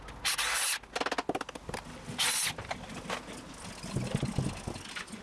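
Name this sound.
power tool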